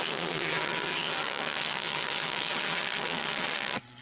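CB radio receiver full of loud, steady static with garbled, overlapping distant transmissions underneath. A steady whistle comes in about a second in.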